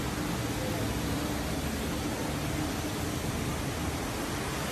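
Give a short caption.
A loud, steady rushing hiss, even from low to high pitch, with a faint low hum underneath.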